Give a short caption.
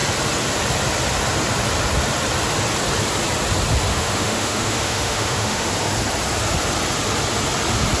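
Man-made waterfall: a curtain of water pouring off a ledge and splashing into a shallow pond, a loud, steady rush.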